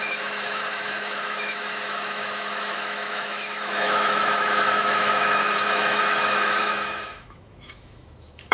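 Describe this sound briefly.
Band saw running steadily while ripping walnut and purpleheart boards into strips, the cutting noise swelling several times as the blade goes through the wood.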